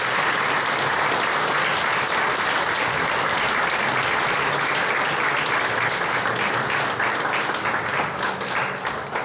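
Congregation applauding, a steady mass of clapping that thins out and dies away near the end.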